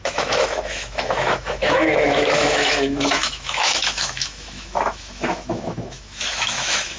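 Plastic wrapping crinkling and cardboard rustling as a plastic-bagged ring light is pulled out of its box and handled, with small irregular knocks; the handling is busiest about one and a half to three and a half seconds in.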